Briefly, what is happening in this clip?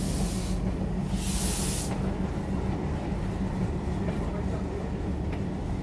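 A pair of Alco WDM3A diesel locomotives with 16-cylinder Alco 251 engines chugging slowly at low power: a steady low engine rumble heard from the first coach.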